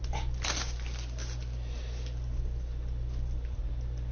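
Protective plastic film being peeled off a monitor's glossy bezel: one short crackling rip a little over half a second in, with a few fainter rustles and crinkles of the plastic around it.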